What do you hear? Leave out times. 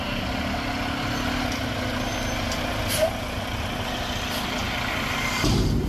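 Mack MRU front-loader garbage truck's engine running as the truck manoeuvres.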